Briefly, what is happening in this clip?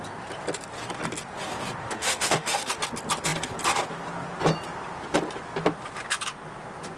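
A hard plastic 3D-printed part being handled, lifted and set down on a table.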